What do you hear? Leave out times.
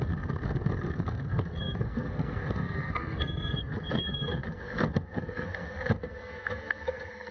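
Suzuki Hayabusa 1300 inline-four motorcycle engine in a race car, running loud at high revs.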